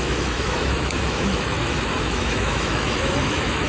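Steady low rumble and rushing noise of wind and water as a river tour boat motors past below, churning up a wake.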